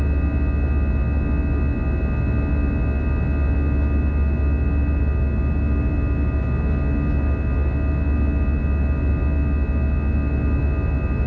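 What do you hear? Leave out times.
Steady cabin noise of an Airbus A320 climbing after takeoff, heard beside the wing.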